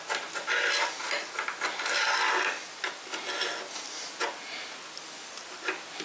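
Steel parts of a homemade lathe's saddle being handled and fitted: scraping with small clicks and a faint metallic ring for the first couple of seconds, then a few sharp single clicks.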